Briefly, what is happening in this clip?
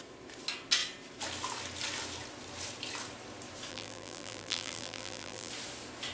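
A rag rubbed by hand along the steel tubing of a table frame, in scattered strokes over a steady low shop hum. A few sharp clicks.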